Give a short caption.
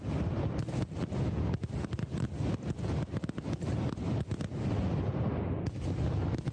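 Aerial fireworks finale: shells bursting in rapid succession, a dense barrage of booms and bangs with no pause.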